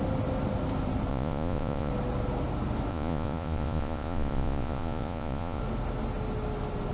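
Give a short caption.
Mercedes-Benz Citaro G articulated bus heard from inside the passenger cabin while driving. The diesel engine and drivetrain run steadily, with a whining tone that slowly rises and falls with speed.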